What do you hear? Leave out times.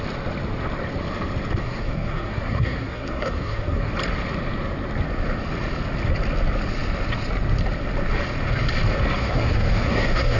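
Water rushing and hissing past stand-up paddleboards as they catch and ride a breaking wave.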